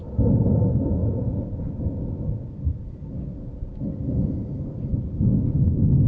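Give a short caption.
Rolling thunder.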